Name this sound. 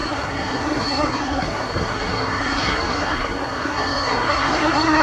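jet engine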